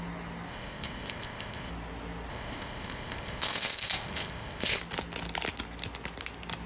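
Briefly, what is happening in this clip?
Clear plastic photocard sleeve crinkling and tearing as it is opened.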